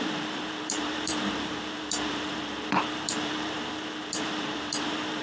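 Computer mouse clicking irregularly, about nine short clicks, one of them louder and fuller about three seconds in, over a faint steady hum.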